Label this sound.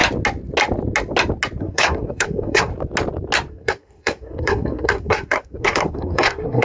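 knocking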